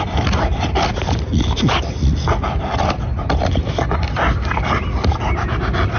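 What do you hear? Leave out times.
American bully dog panting hard while gnawing on a wooden plank, with a few sharp clicks of teeth on the wood.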